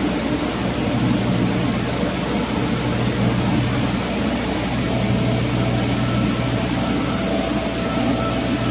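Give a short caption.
Steady, loud running noise of an inert gas generator plant and its engine-room machinery.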